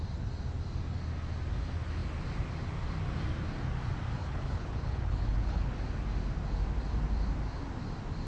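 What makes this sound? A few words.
traffic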